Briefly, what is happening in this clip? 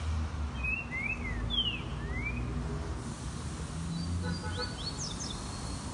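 Green-winged saltator (trinca-ferro) singing.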